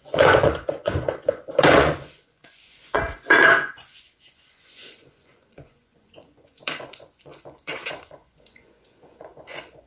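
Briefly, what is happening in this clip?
Workshop handling noises in irregular bursts: a metal tin of filler paste and its lid clattering on the bench, and a metal spatula scraping and working the paste inside the tin.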